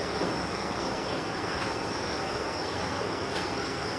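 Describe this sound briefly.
Insects trilling steadily on one high pitch over a soft hiss, with a few faint scattered clicks and chirps.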